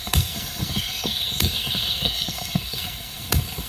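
Small hatchet chopping into an old dead tree stump: three sharp, separate blows of steel biting dry wood, each a second or two apart.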